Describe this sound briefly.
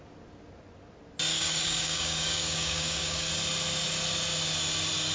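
Syma S111G toy RC helicopter flying: the steady high-pitched whine of its small electric motors and the whir of its rotors.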